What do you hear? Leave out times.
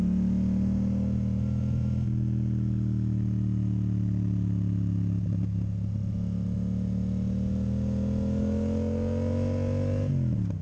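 Yamaha MT-07 parallel-twin engine through an Akrapovič titanium exhaust with the dB killer removed, pulling at road speed as the rider rolls on and off the throttle.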